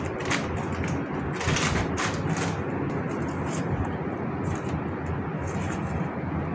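Metal spoon scraping and clinking against a stainless steel bowl as dry flour and spices are stirred together: a few short scrapes, the loudest about one and a half seconds in, over a steady low background hum.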